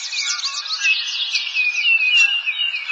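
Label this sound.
birds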